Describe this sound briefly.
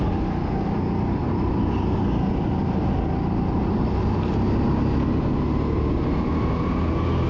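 Racing go-kart engines running on board a kart in traffic, the engine pitch rising and falling continually as the karts speed up and slow for corners, with several engines heard at once.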